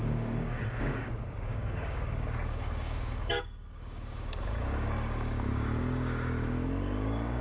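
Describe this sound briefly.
BMW R1200GS flat-twin motorcycle engine running under way, with wind and road noise.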